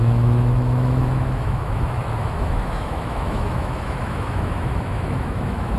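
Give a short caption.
Rumble and wind noise from the roof of a moving Sydney R-class tram, picked up as vibration carried up the trolley pole.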